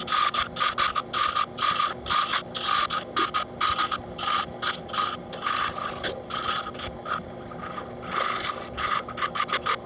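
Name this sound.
wood lathe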